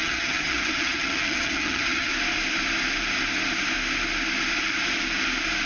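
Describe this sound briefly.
Van's RV-7's 200 hp Lycoming IO-360 four-cylinder engine and propeller running steadily in cruise flight, a loud, unchanging drone.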